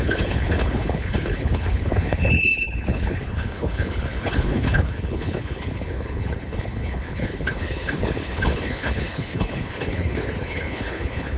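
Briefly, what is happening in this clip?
Freight train of tank cars and covered hopper cars rolling past, a steady rumble of wheels on rail.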